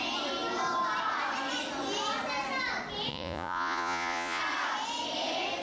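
A class of schoolchildren calling out together, many overlapping voices at once with no break.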